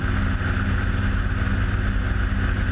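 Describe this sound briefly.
Small aircraft's engine and propeller running steadily, a loud, even drone with a deep rumble that holds unchanged as the aircraft banks.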